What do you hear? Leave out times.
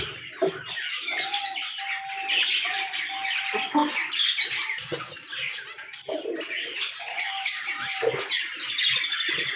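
Young Java sparrows fluttering and flapping their wings inside a wire cage as they are caught by hand, with light clicks and rattles and many small birds chirping throughout.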